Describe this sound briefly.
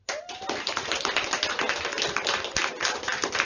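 Audience applauding.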